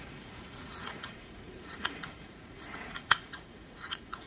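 Scissors snipping through wool yarn while trimming a pom-pom: a few short, sharp snips roughly a second apart, cutting loose loops and straggly ends.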